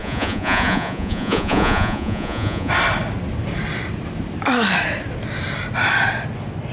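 A person's heavy, uneven breathing: a series of short gasping breaths about a second apart, with a sharp knock about one and a half seconds in and a short falling vocal groan about four and a half seconds in.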